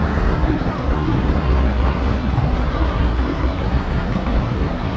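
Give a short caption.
Steady rushing wind noise buffeting the microphone, with an uneven low rumble.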